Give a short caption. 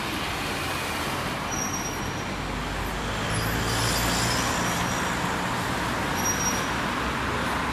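Street traffic: a steady hum of cars passing on the avenue.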